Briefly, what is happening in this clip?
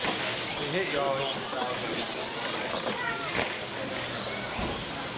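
An R/C monster truck's motor and tyres running on a concrete floor: a steady hiss with a high whine that swells and fades with the throttle, under the murmur of spectators talking.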